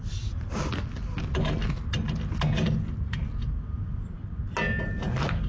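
Steel pallet forks and their fittings clanking and clicking as they are handled and fitted to a tractor loader bucket, with a louder ringing metal clank about four and a half seconds in.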